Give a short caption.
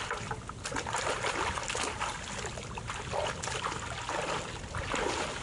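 A person wading through a shallow, muddy pond, water splashing and sloshing around the legs with each stride.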